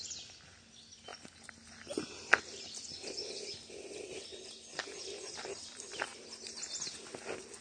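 Footsteps crunching irregularly on a gravel road, with birds chirping now and then and a faint steady low hum underneath.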